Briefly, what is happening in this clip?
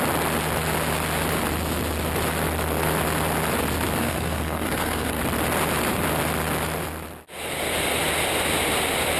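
Mudry CAP 10 light aerobatic aircraft in flight: a steady drone of its four-cylinder piston engine and propeller under heavy wind rush on the outside-mounted microphone.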